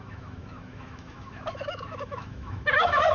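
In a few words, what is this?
turkey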